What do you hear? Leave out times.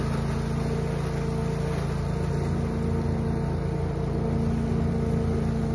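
Billy Goat trailer-mounted leaf vacuum running steadily under load, its engine and fan giving a constant drone as it sucks leaves up the wide intake hose.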